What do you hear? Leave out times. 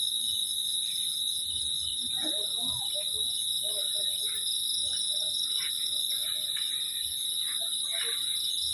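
Night chorus of crickets and other insects: several high-pitched trills at once, steady and finely pulsing.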